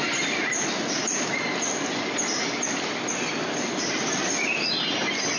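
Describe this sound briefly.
Tropical rainforest birds calling.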